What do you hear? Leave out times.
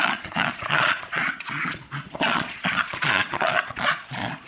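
West Highland white terrier growling in play in quick, irregular bursts while it mouths and tugs a plastic ball toy.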